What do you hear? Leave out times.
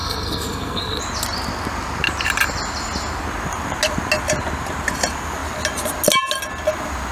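Metal camp cookware clinking and knocking as it is handled: a run of sharp clinks, some with a short ring.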